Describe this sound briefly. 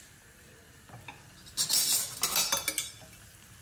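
A flour-coated chicken piece sizzling gently in hot oil in a pan.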